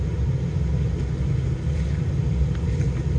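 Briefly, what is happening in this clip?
Steady low rumble of a car's engine idling, heard from inside the cabin, with a few faint clicks now and then.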